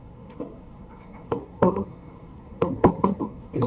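Chalk writing on a blackboard: a string of short, irregular taps and clicks as the strokes and dots are made.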